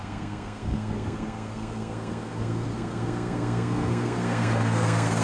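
Engine and tyre noise from a car driving through a road tunnel, growing steadily louder, with a rush of passing-vehicle noise over the last second or two as an oncoming vehicle goes by.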